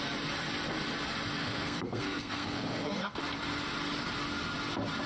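Large sawmill band saw running steadily without cutting, a constant whirring hiss with a low hum under it, with a few short knocks of wooden boards being handled on and beside the saw table.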